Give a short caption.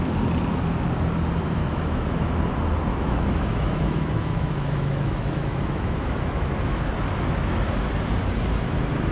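Steady roadside traffic: motorbikes and cars passing close by, their engines and tyres swelling and fading as each goes past.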